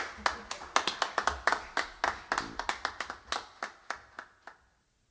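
Hand clapping, about three or four claps a second, thinning out and stopping about four and a half seconds in.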